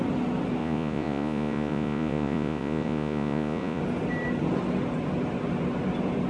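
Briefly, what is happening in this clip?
Hydraulic piling rig's diesel engine and hydraulics running steadily with a low hum, as the casing pipe is worked into the ground.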